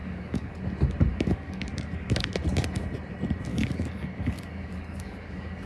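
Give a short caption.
Raccoon mouthing and chewing on an object, giving faint small clicks and crunches.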